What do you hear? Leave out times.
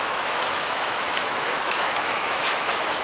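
Steady hiss of distant city traffic, with a few faint taps of footsteps from a group walking on paving.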